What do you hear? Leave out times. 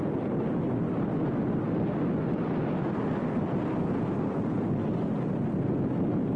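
Steady rush of wind and vehicle noise on the microphone of a camera riding in a moving vehicle that follows the race.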